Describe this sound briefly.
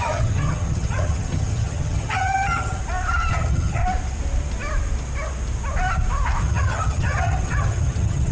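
Rabbit hounds baying as they run a cottontail on the scent, call after call in an irregular chorus with short breaks.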